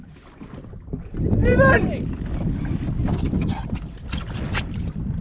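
A large snapper being scooped from the water in a landing net and hauled aboard a jet ski: splashing, knocks and rattles of the net and rod, over a rumble of wind on the microphone that starts about a second in.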